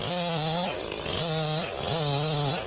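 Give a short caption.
A small gasoline engine runs steadily.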